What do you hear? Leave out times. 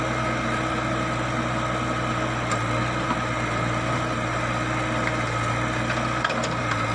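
JCB 3DX backhoe loader's diesel engine running steadily while the backhoe bucket scrapes and pushes red laterite stone blocks. A few sharp knocks of stone against stone and the bucket are scattered through.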